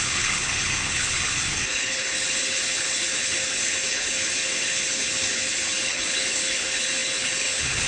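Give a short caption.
Abrasive media blasting in a blast cabinet: compressed air and grit hiss steadily from the blast gun as the part is stripped.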